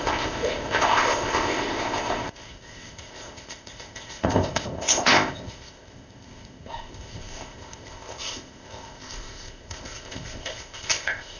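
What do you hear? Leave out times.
Leather and metal hand tools at a shoemaker's bench.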